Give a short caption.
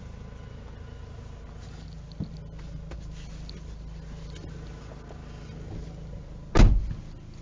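Opel Vivaro's 1.9 CDTi diesel engine idling steadily, with a few sharp clicks along the way.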